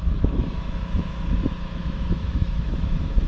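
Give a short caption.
Steady low engine and road drone of a moving vehicle.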